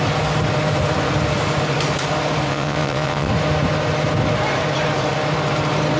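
Steady low machinery hum with a single sharp click about two seconds in.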